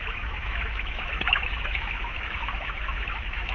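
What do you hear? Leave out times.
Shallow stream trickling and babbling over stones, steady throughout.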